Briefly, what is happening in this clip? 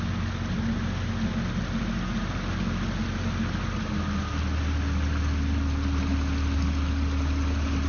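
Motorboat engine running steadily with water washing along the hull.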